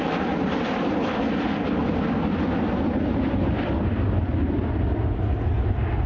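Avro Vulcan B2's four Olympus turbojets at full display power in a low pass, a loud, continuous jet roar. About halfway through, as the bomber banks away with its exhausts toward the listener, the sound turns deeper into a heavy rumble.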